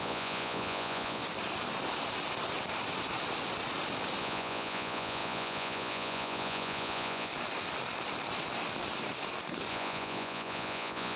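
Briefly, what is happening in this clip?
A long string of firecrackers going off in a rapid, unbroken chain of bangs.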